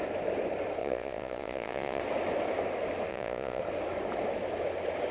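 Small sea waves washing and sloshing over rocks at the water's edge: a steady rushing of water.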